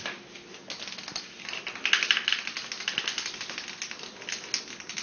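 A small dog's claws clicking and scrabbling quickly on a tiled floor as it hunts a cockroach. The sound is a faint, rapid, irregular run of clicks that starts about a second in.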